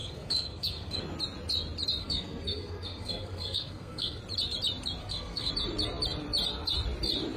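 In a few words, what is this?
white-eye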